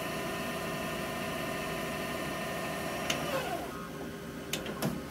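VHS deck of a GoVideo VR4940 DVD/VCR combo rewinding a tape: a faint, steady motor whir that winds down about three seconds in, followed by a few soft mechanical clicks from the tape transport.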